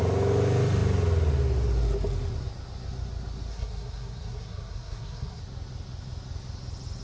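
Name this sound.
car engine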